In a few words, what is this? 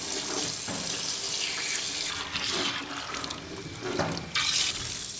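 shower spray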